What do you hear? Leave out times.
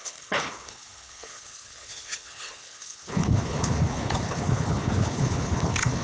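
Pearl-millet adai shallow-frying in oil in a black iron pan, sizzling steadily, with short clicks and scrapes of a steel spatula against the pan as the adai are lifted and turned.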